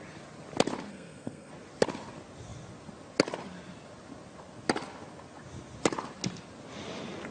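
Tennis rally on a grass court: rackets striking the ball, six sharp hits roughly every second and a half, the last two close together.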